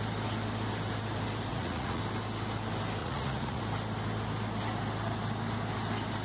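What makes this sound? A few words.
threshing machine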